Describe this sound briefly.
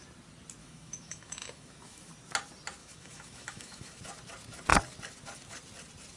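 Scattered light clicks and taps of a screwdriver and small metal parts knocking against the motorcycle engine and frame, with the rustle of gloved hands, as a mounting hole is felt for by hand.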